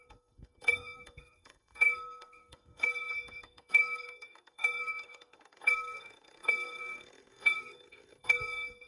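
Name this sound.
crossing bell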